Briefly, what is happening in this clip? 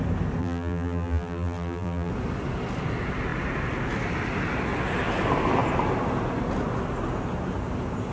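Background road-traffic rumble.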